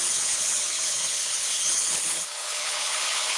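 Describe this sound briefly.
Handheld electric angle grinder running at full speed with a steady high whine, its disc grinding through a small metal piece of a rim lock that is being cut to length, with a harsh grinding hiss.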